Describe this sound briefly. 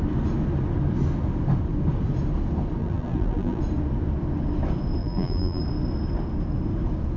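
Steady rumble of a Class 156 diesel multiple unit heard from inside the carriage, wheels running on the rails as the train slows into a station.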